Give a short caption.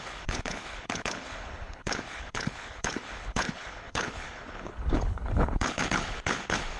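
Pistol-caliber carbine firing a USPSA stage: about thirty sharp shots, mostly in quick pairs, in strings with short pauses between them as the shooter moves to new targets.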